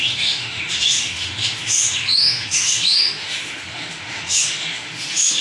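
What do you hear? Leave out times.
Small birds chirping repeatedly, a quick run of short, high calls with rising and falling notes that go on through the whole stretch.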